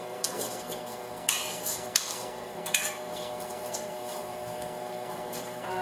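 Wire potato masher mashing soft cooked tomatoes into sauce in a stainless steel pan, with several sharp clinks of metal on the pan in the first three seconds, over a steady background hum.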